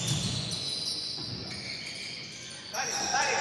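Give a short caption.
Basketball bouncing on a hardwood gym floor during play, with players' voices, echoing in a large hall.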